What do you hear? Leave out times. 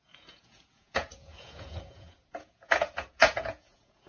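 Scattered light knocks and sharp clicks of hard plastic as a toy baby bottle and a plush puppy are handled and set into a plastic toy stroller.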